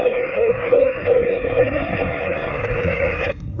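HF single-sideband receive audio from a Xiegu G90 transceiver on 40 meters: a distant station's faint voice buried in narrow-band static and hiss. It cuts off suddenly about three and a half seconds in, when the microphone is keyed, and a man close by starts to speak.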